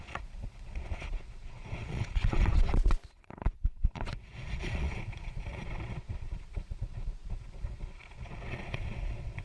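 Handling noise as a landed northern pike is picked up off wooden dock boards. There are scattered knocks at first, then a dense run of thumps about two and a half seconds in, which is the loudest part, followed by steady rustling of clothing against the camera.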